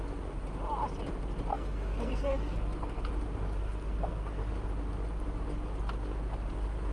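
A vehicle driving along a rough dirt and gravel road, heard from inside the cab: a steady low rumble of engine and tyres with scattered knocks and rattles over the stones.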